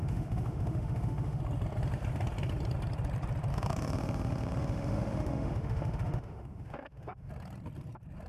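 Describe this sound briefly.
Harley-Davidson V-twin motorcycle engine running as the bike rides along.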